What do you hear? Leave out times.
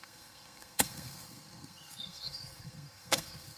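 Hoe blade chopping into the ground.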